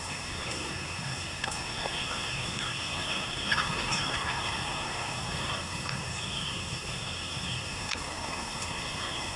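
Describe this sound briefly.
A wild turkey gobbler gobbling faintly.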